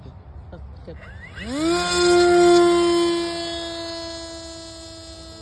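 Small fixed-wing UAV's motor and propeller spooling up to full throttle for takeoff. About one and a half seconds in, a whine rises sharply, then holds one steady pitch. It is loudest for a second or so, then fades as the plane heads away.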